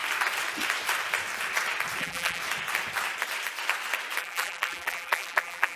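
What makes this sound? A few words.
audience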